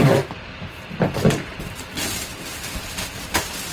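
Shrink-wrap plastic on a cardboard box being slit with a knife and torn away: a loud rip at the start, then a few light knocks and the crinkle of the loose plastic being pulled off, with a couple of sharp clicks.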